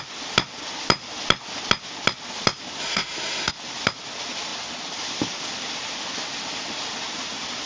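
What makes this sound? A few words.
hammer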